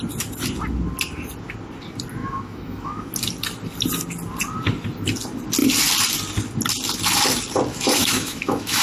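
Eating at a table: spoons and forks clicking and scraping on dishes, with plastic bags rustling from about five and a half seconds in. A sharp click about five and a half seconds in is the loudest sound.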